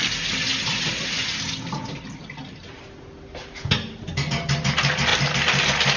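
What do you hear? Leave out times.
Kitchen tap running into a stainless steel sink to rinse fruit in a mesh strainer.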